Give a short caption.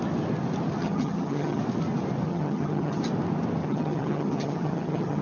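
Steady cabin noise of an Airbus A350-900 in flight: an even, low rush of air and engines. A few faint light clicks from meal-tray items being handled.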